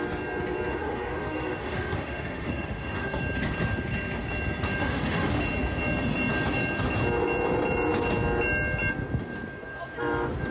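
Amtrak passenger train passing over a grade crossing, its wheels clattering over the rail joints. The locomotive horn sounds in several blasts as the train moves away: a long one at the start, another a little past halfway, a short one after it and another near the end. The crossing's warning bell rings steadily underneath.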